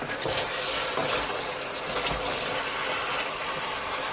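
Diced carrots and onion in tomato sauce sizzling as they stew in a stainless steel pot, stirred with a wooden spatula; a steady hiss with a few soft knocks of the spatula against the pot.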